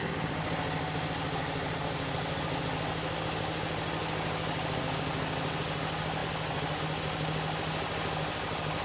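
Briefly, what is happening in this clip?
Sawmill bandsaw running steadily, a continuous machine drone with a high hiss.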